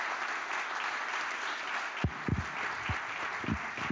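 Audience applauding steadily, with a few brief low thumps about halfway through.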